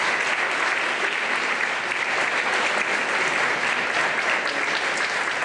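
Audience applauding steadily after a public comment.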